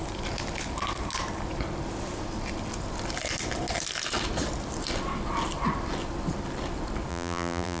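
Crisp lettuce leaf wrapped around grilled pork belly crinkling as it is handled, then a crunchy bite into the wrap about three seconds in, the loudest sound, followed by faint chewing.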